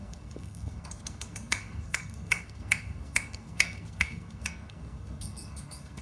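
A run of about eight finger snaps, evenly spaced at roughly two and a half a second, starting about one and a half seconds in and stopping about two seconds later.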